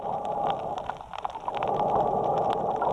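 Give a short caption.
Snorkeler's breathing through the snorkel, picked up by a camera mounted on the snorkel.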